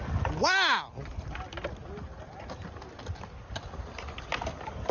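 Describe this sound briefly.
Skateboard wheels rolling on a concrete bowl, with sharp clacks of boards hitting the ground.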